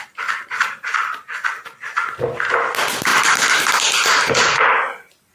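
Clay being wedged by hand on a stone slab: short, evenly spaced pressing strokes, about four a second, then a louder, rougher stretch of rubbing from about two seconds in that stops abruptly near the end.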